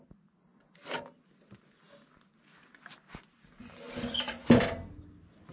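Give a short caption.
Steel carpenter's square and pencil worked against a freshly sawn timber: two short scratchy strokes.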